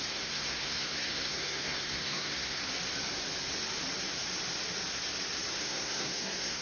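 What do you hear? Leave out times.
Waterfall pouring in many thin streams, a steady, even rush of falling and splashing water heavy in the high end.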